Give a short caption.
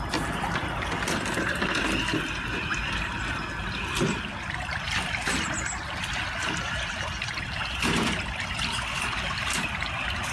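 Shallow stream trickling steadily, with a few short knocks.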